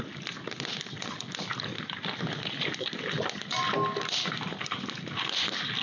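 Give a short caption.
Wood campfire crackling, with dense, irregular snaps and pops.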